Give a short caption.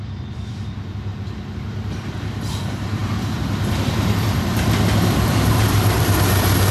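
Norfolk Southern freight train led by eight diesel locomotives approaching.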